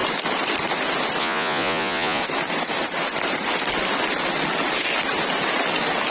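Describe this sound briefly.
Rain falling and dripping on rainforest foliage and leaf litter, under a steady high-pitched drone.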